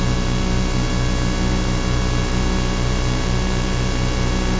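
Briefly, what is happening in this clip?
Steady electrical hum with hiss and nothing else: the noise floor of a silent film transfer that has no sound of its own.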